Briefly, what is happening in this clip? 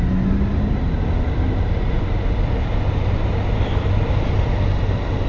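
Motorcycle engine running under a steady rush of wind noise, its pitch falling and rising several times as the bike slows for hairpin bends and pulls away again.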